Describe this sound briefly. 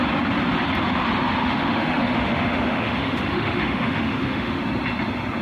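Regional train of a class 143 electric locomotive and double-deck coaches running past at speed: a steady rolling rumble that slowly fades as it draws away.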